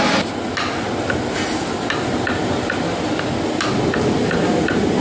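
Kitchen knife chopping tomatoes on a plastic cutting board: sharp taps of the blade striking the board, about two a second and unevenly spaced.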